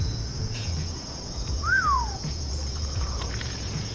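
Steady high-pitched insect chorus, such as crickets, with a single short bird whistle about two seconds in that rises and then slides down.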